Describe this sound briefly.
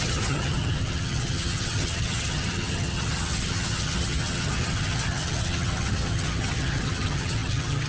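Garden hose spraying water onto a foam-covered microchannel condenser coil, rinsing cleaner and packed grit out of the fins. A steady hiss of spray whose tone shifts as the stream moves across the coil, over a steady low hum.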